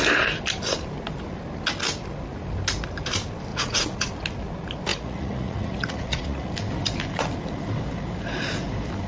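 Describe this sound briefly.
Cooked crab shell cracking and snapping as legs and claws are broken apart by hand and eaten: many sharp, irregular clicks, with a couple of short stretches of sucking and chewing at the mouth.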